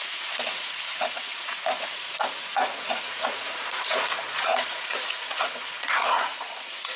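Stir-fry sizzling in a hot granite-coated wok while a spatula turns it. Irregular scrapes and knocks of the spatula against the pan sound over the steady sizzle, coming thicker in the second half.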